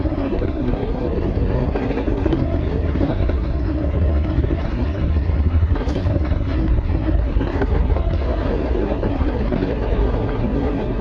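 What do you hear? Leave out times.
Freight cars of a long mixed freight train (tank cars, gondolas and covered hoppers) rolling steadily past: a continuous low rumble of steel wheels on rail, with light clicking as the wheels cross the track joints.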